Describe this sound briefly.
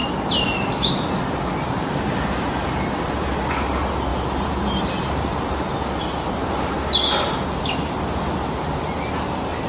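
Outdoor ambience of small birds chirping and trilling on and off.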